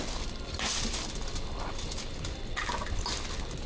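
A kitchen knife cutting through sub sandwich rolls on a foil-lined tray: soft scraping with a few sharp clicks, the strongest about a second in.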